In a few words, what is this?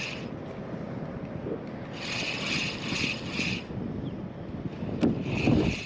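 fishing reel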